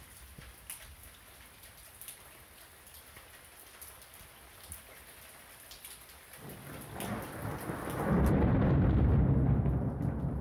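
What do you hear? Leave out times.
Steady rain with scattered drop ticks.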